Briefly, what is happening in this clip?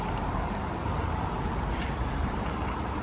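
Steady rumble of road traffic with general street noise.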